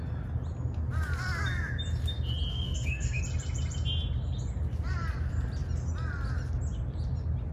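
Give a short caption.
Backyard birds calling.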